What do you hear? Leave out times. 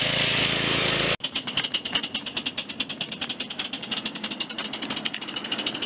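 A steady hum.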